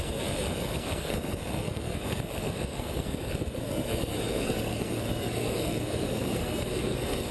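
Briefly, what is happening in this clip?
Car driving fast on a race track.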